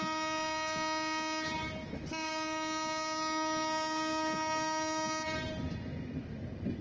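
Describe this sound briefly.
Bangladesh Railway intercity passenger coaches rolling past close by, the wheels clicking over the rail joints.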